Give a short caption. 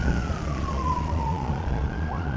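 Emergency vehicle siren wailing.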